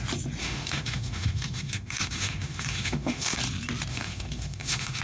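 Small paper blind bag being picked and torn open by hand: irregular paper crinkles and small tearing crackles.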